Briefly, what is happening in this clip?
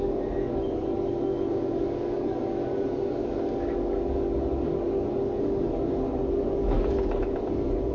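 Kobelco hydraulic excavator's diesel engine and hydraulic pumps running steadily under load as the machine digs and swings, heard from inside the cab, a steady hum with a droning tone.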